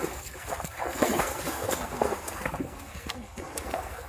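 Muddy water splashing and sloshing in uneven bursts as people wade and thrash through a shallow channel.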